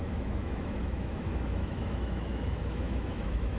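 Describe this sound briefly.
WMATA Metrorail Breda 3000-series railcar running between stations, heard from inside the car: a steady loud rumble of wheels on track.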